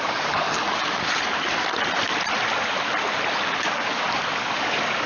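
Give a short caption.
Small creek flowing steadily, with a few short clicks scattered through it.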